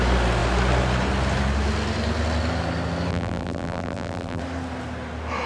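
WWII-era military jeep's engine running as it drives off, a low steady hum that slowly fades away. A short burst of higher sound comes near the end.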